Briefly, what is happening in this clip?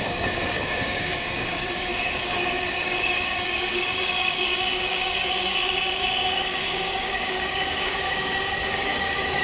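A freight train hauled by an EH200 twin-unit electric locomotive approaches and runs through a station.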